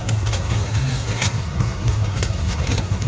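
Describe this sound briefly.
Leaves and branches rustling and crackling in many short irregular clicks as macaques climb and swing through a tree, over a low steady rumble.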